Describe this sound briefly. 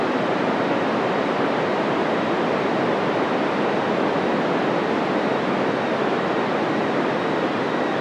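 Steady FM radio static on 145.800 MHz, an even hiss with a faint high steady whistle in it. It is the open receiver hearing only noise.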